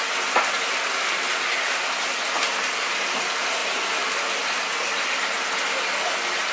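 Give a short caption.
A steady, even hiss, with a few soft ticks and taps as lettuce leaves are handled and laid onto burger buns.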